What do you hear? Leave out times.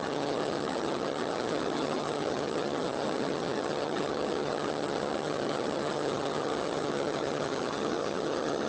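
Shallow river water rushing over stones in a rocky riffle, a steady, even rush.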